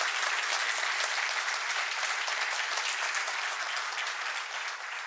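Audience applauding: dense clapping from many people that holds steady, then begins to thin out near the end.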